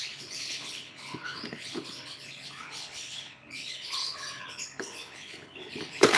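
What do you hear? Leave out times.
Scratchy rustling and small clicks of light plastic containers being handled and tipped.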